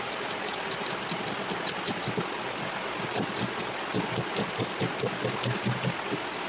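Scissors snipping through coarse open-weave cloth in a run of quick cuts. They are faint at first, then steadier at about four or five snips a second through the second half.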